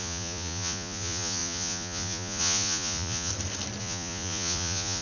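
Thin plastic food-prep gloves crinkling and rustling as hands roll a betel leaf around a filling, with a brief louder crinkle about two and a half seconds in, over a steady background hiss and low hum.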